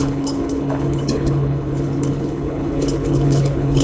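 Keys jangling and clicking at a door lock as it is being unlocked, in scattered light metallic clinks, over a steady low hum.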